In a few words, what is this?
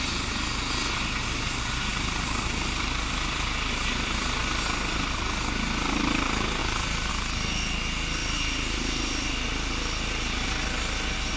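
helicopter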